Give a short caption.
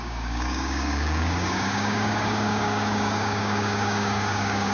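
Caterpillar D6R XL bulldozer's diesel engine running steadily under load while pushing soil.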